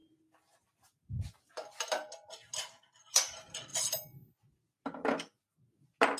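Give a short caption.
Workshop handling sounds: scattered knocks and metallic clinks as turning tools and the wood lathe's chuck are handled.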